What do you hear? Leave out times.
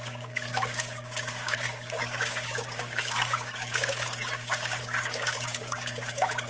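Arno Lavete Intense Delicate (ML61) semi-automatic top-load washing machine agitating a duvet on its heavy wash program: steady churning and sloshing of water in the tub over the even hum of its motor.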